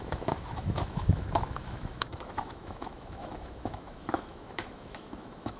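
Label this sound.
horse hooves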